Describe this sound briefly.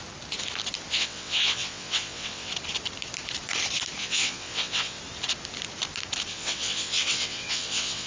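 A sheet of tissue foil (tissue paper bonded to aluminium foil) crinkling and crackling as fingers fold and crease it into mountain folds.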